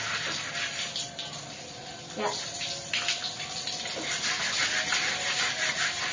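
Water pouring steadily from a garden hose onto a mat lying on a tiled floor, splashing as the mat is washed.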